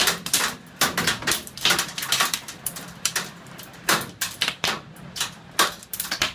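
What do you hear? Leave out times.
Storm precipitation striking the window glass and outer sill in a thunderstorm.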